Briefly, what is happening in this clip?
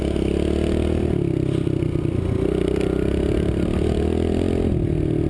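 Kawasaki KLX110 dirt bike engine under way, its pitch rising and falling as the throttle opens and closes, with wind rush on the helmet-mounted microphone.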